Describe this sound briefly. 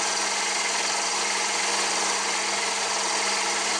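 Chinese mini lathe running at top speed with a diamond lapping wheel in the chuck, a steady motor hum.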